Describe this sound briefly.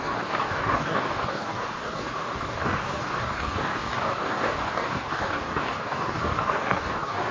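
Wind rushing over the microphone of a Honda CB300F Twister being ridden at town speed, with the bike's single-cylinder engine running underneath.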